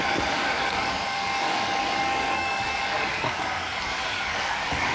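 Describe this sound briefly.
Hot-air gun set to 110 °C blowing steadily at low flow, drying the slip water off freshly laid polyurethane film.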